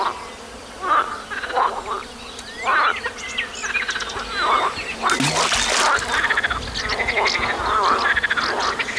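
Frogs croaking faintly, many short overlapping calls. About five seconds in, a single sharp plop of something dropping into the water, the loudest sound here.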